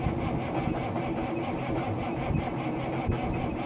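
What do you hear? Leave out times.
A steady engine sound.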